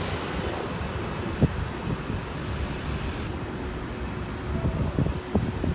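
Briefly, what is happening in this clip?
A white van driving past close by.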